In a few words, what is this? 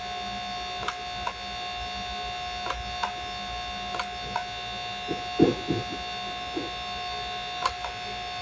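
mouse click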